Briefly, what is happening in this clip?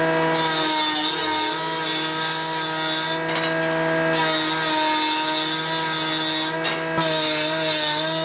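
Table saw of a combination woodworking machine running with a steady motor whine while boards are ripped lengthwise. Each cut adds a hissing rasp of the blade through the wood, and there are several cuts with short lulls between them. The whine sags slightly in pitch when the blade is under load.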